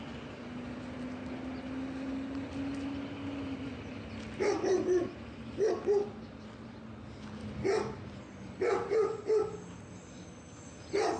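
Dog barking in quick runs of one to four barks, starting about four and a half seconds in and coming five times.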